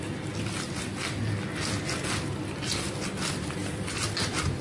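A run of faint, short scratchy rubs of a cut lemon half, dipped in chilli powder and salt, pressed and rubbed over the kernels of a fire-roasted corn cob, about two or three strokes a second starting a second or so in, over a faint steady hum.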